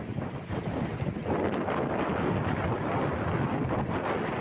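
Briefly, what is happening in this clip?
Wind buffeting the microphone while riding a motorcycle, a loud steady rush with engine and road noise beneath it.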